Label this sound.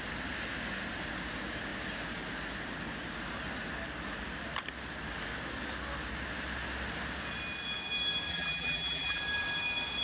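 lift bridge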